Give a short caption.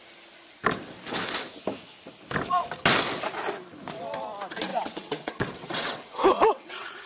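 A BMX crash on a wooden ramp.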